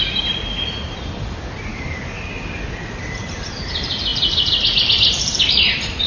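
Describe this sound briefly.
Birdsong over a steady background hiss.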